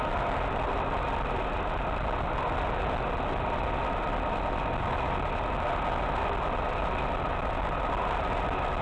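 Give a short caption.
MÁV M44-class diesel shunting locomotive's engine running steadily and loudly: a heavy low rumble with a steady high whine over it.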